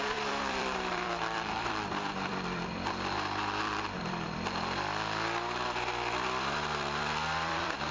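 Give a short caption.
Formula SAE race car's engine heard onboard, its pitch climbing through the gears and falling back again and again as it accelerates and slows for corners on hot laps, with air rush over it.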